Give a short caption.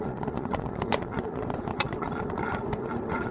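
Riding noise on a bicycle-mounted action camera: steady wind on the microphone and tyre rumble.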